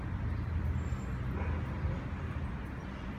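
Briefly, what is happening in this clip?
Outdoor city background noise: a steady low rumble with no distinct events.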